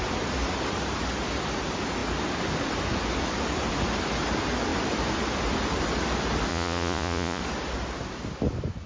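Steady, even rushing noise like a waterfall or surf, with no pitch or rhythm. It fades away near the end, with a brief low thump just before it drops off.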